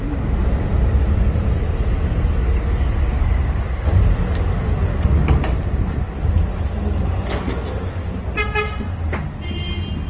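Steady low background rumble of busy city ambience, with a couple of clicks. About eight and a half seconds in comes a short pitched toot, then a brief higher tone.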